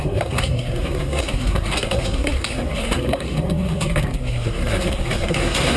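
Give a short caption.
Toyota Yaris rallycross car's engine heard from inside the cabin, revving up and dropping back again and again as it is driven hard on dirt, with gravel and stones clattering against the car.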